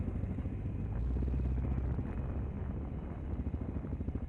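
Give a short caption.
Dirt bike engine running while riding over a rough dirt track, with wind buffeting the microphone and knocks and rattles from the bumpy ground.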